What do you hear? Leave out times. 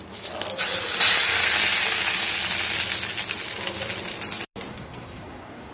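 Eggs sizzling as they fry in oil in a cast-iron skillet.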